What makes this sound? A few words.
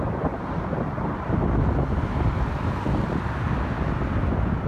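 wind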